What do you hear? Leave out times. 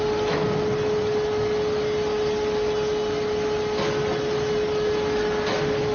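Induction melting furnaces running, giving a steady high hum over a constant hiss, with a few sharp knocks scattered through.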